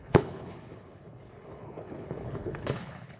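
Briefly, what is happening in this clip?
Reloadable firework shells fired one after another.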